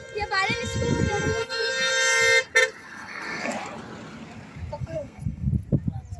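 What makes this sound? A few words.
horn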